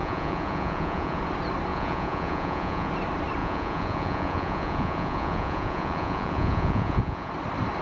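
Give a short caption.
Steady drone of road traffic.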